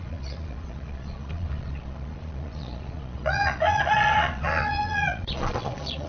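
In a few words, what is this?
rooster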